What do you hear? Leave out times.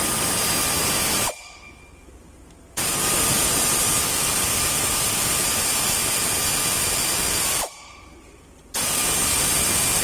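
Air ratchet running down camshaft bearing cap bolts.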